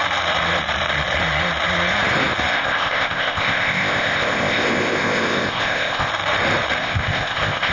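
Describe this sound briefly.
Onboard sound of an HPI WR8 Flux 1/8-scale brushless electric RC rally car driven at speed: a steady hiss of running gear and tyres, with a whine that rises and falls as the car speeds up and slows.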